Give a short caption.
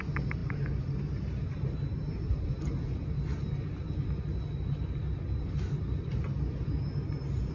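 Steady low outdoor rumble.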